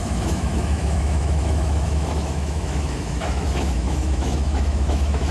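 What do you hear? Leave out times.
Diesel freight locomotives and cars rumbling past at close range.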